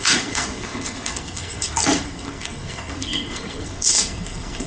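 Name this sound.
panipuri shell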